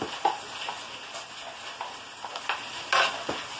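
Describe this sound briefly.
A scuba mask and its hard plastic case being handled: scattered plastic clicks, taps and rustles.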